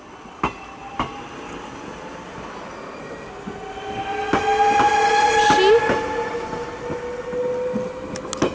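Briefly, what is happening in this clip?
NS VIRM double-deck electric train pulling away past the crossing.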